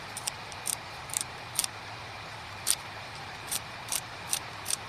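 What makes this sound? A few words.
sticker tapping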